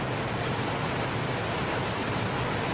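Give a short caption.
Steady, even rush of whitewater flowing fast over a rocky riverbed.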